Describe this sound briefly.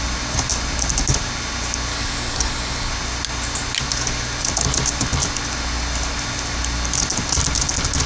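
Computer keyboard typing: runs of quick keystrokes broken by short pauses.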